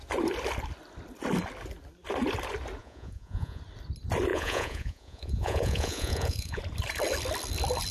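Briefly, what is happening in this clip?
Irregular splashes and knocks of water and handling around a small fishing boat.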